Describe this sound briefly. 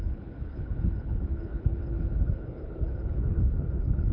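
Jet airliner passing close by: loud engine noise with a high whine that falls slightly in pitch.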